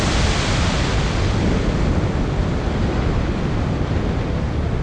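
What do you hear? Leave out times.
Ocean surf: waves breaking and washing in a steady rush with a deep rumble.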